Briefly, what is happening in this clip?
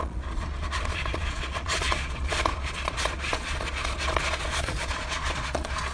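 Thin printed paperboard of an ice cream box being handled.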